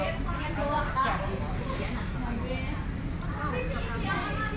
民意里, Hualien City - in the Park
Birdsong, Morning at Park, Many older people are sports and chat
Binaural recordings
Hualien County, Taiwan, August 2014